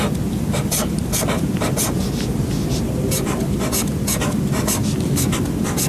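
Felt-tip marker scratching across a white writing surface, drawing small rectangles in a quick run of short strokes, about three a second, faint over a low room hum.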